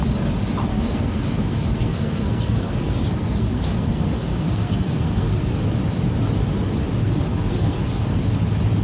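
Low, steady rumble of an Airbus A220-300's Pratt & Whitney PW1500G geared turbofans climbing out high overhead. An insect chirps about three times a second, fading in the second half, and a few short bird chirps come in the first half.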